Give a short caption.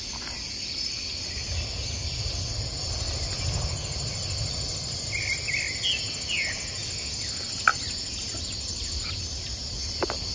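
Steady, high-pitched chorus of insects.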